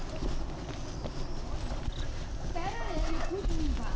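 Irregular footsteps of someone walking down a dirt hiking trail, over a steady low rumble.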